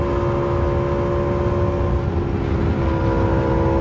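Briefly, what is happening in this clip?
Motorcycle engine running at a steady cruising pitch under a loud rushing noise.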